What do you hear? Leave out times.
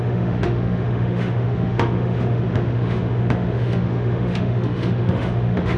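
Metal spatula scraping and tapping on a stainless-steel rolled-ice-cream cold plate, spreading frozen ice cream mixed with crushed Pringles into a thin sheet: many short, irregular scrapes and clicks. Under them runs a steady low hum.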